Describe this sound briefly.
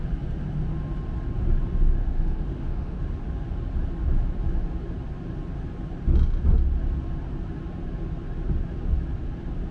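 Toronto streetcar running along its tracks, heard from inside the car: a steady low rumble of motors and wheels on the rails, with a few louder bumps.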